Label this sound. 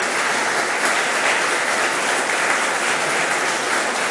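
applause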